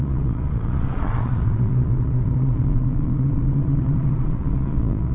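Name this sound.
car engine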